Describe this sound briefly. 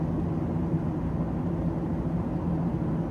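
Steady cabin drone of a Boeing 737-700 at cruise, heard inside the cabin: the CFM56-7B turbofans and the rush of air over the fuselage, a constant roar with a low hum beneath it.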